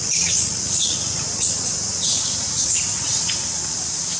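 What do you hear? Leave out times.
Outdoor ambience of a steady high-pitched hiss.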